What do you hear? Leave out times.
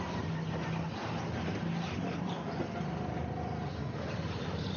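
Go-kart engine running at speed around a track, its pitch rising and falling steadily with the throttle through the corners.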